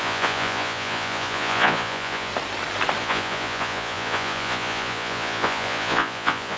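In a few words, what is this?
dough patting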